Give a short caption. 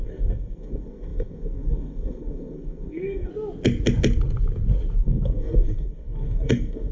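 Krytac MK18 airsoft rifle with a Wolverine HPA engine firing single shots as sharp cracks, in spaced groups.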